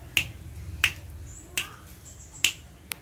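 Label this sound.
finger snapping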